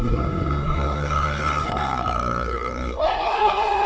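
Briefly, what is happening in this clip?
Motorcycle engine running at a steady cruising pace with constant wind rumble on the microphone.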